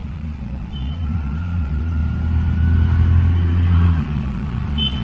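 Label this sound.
motor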